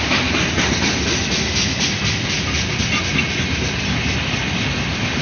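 Freight train of open-top gondola wagons rolling past close by: a steady rumble of steel wheels on the rails, with repeated clicks as the wheelsets cross the rail joints.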